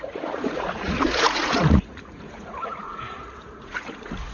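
Canoe paddle strokes through lake water, with a loud splashing, rushing stroke about one and a half seconds in, then quieter water sounds.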